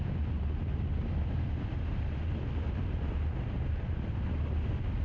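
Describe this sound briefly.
Steady wind and road noise from a moving car, with a heavy low rumble of wind buffeting the microphone.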